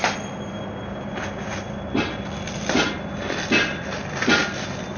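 Washing machine running partway through its cycle: a steady hum with a rhythmic knock about every three-quarters of a second, settling into an even beat from about two seconds in.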